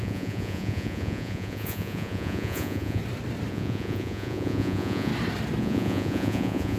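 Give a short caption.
Freight cars (tank cars, boxcars and a centerbeam flatcar loaded with lumber) rolling past at close range: a steady rumble of steel wheels on rail, with occasional sharp clicks.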